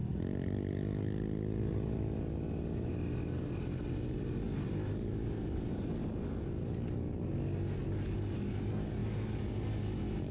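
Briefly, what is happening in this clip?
Honda TRX90 quad's small single-cylinder four-stroke engine running under throttle, heard from the rider's helmet.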